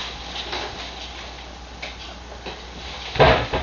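A single loud knock, like something hard struck or set down, about three and a half seconds in, over quiet room sound.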